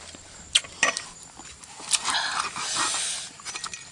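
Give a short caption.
Close-up eating sounds of people eating grilled fish with their fingers: sharp lip smacks and mouth clicks.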